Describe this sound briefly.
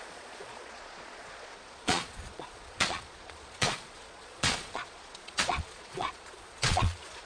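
Bamboo stalks being hacked with a blade.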